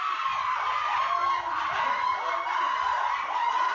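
A small group of young men screaming and cheering together without a break, celebrating a cricket victory.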